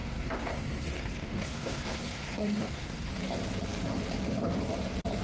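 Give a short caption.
Sliced onions sizzling as they fry in hot oil in a metal kadai, stirred with a wooden spatula that scrapes and knocks against the pan.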